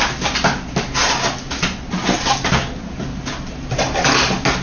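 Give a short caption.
Hands opening a cardboard box of hockey card packs and pulling the packs out: irregular crinkles, scrapes and sharp clicks.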